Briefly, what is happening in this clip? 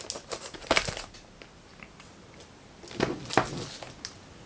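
Metal steelbook Blu-ray cases being handled and shuffled into order.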